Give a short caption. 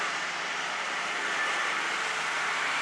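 Airbus A330-200 airliner's twin turbofan engines at takeoff thrust, the jet noise growing louder as it lifts off and climbs past.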